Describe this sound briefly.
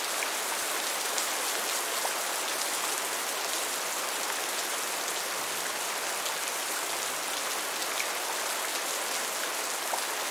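Heavy rain falling steadily: a dense, even hiss with a few faint scattered drop ticks.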